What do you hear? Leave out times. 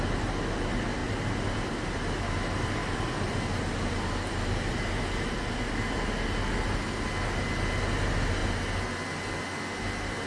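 Aoimori Railway 701-series electric train standing with its auxiliary equipment and air-conditioning running: a steady hum and rumble with a faint steady high whine.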